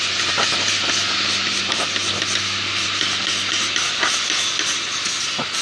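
Colored pencil shading on paper: a steady scratchy rubbing of the lead against the sheet, with scattered light clicks.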